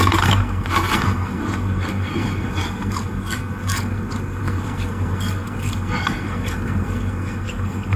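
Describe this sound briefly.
Crunchy ghost pepper tortilla chip being bitten and chewed close to the microphone.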